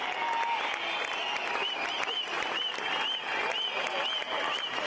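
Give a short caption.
Concert audience applauding and cheering steadily, dense clapping with voices calling out above it.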